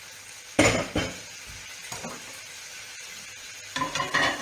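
Pans frying with a steady sizzle on a gas hob. A plate is handled, with one loud clatter of crockery about a second in and a run of clinks near the end.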